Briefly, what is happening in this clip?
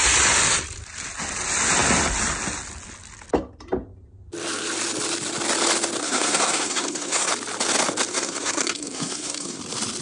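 Thin plastic bag crinkling and rustling as it is crumpled and handled.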